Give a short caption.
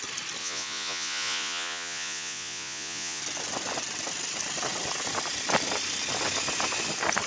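Motorcycle on the move: a steady rush of wind and road noise under the engine.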